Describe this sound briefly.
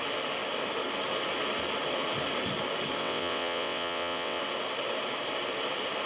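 Handheld butane gas torch burning with a steady, unbroken hiss, its flame held on silver melting in a ceramic crucible dish.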